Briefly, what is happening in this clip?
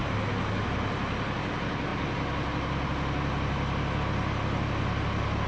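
City transit bus engine running with a steady low hum.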